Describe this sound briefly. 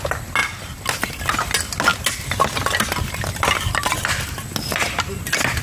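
Kitchen utensils knocking repeatedly in food preparation.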